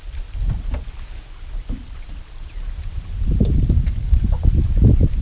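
Wind rumbling on the microphone and water slapping against a small aluminium boat hull, getting louder about halfway through, with a few faint clicks.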